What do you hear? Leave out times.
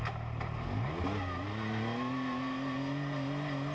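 Yamaha YXZ1000R side-by-side's three-cylinder engine, heard from inside the open cab, running at low, steady revs on a slow trail crawl and revving up in rising sweeps a few times before dropping back. A few knocks sound over the engine.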